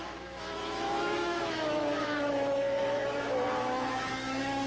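A 1970s Formula 1 race car engine running at high revs as the car goes past the trackside microphone, its pitch sliding slowly down and then climbing again near the end.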